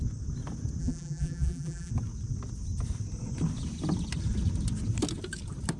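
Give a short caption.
Small boat motor running steadily, pushing the jon boat along.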